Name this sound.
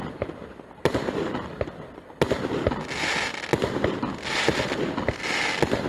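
fireworks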